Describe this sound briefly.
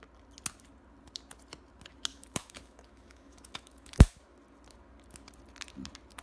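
Paper wrapper being peeled and torn off a plastic surprise-egg capsule.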